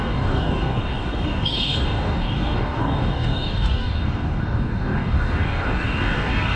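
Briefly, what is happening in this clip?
Steady street-traffic and engine noise with many short horn honks from several vehicles.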